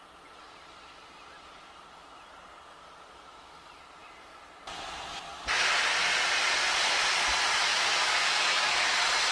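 LMS Ivatt Class 2MT steam locomotive 46512 standing in steam with a faint steady hiss. About four and a half seconds in, its cylinder drain cocks open, and within a second a loud, steady hiss of escaping steam takes over.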